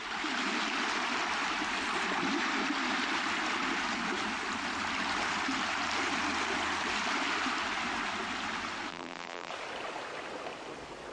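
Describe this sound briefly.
Ocean surf: waves breaking and washing in.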